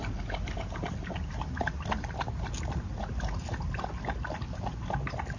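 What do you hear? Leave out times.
Two dogs lapping water from steel bowls.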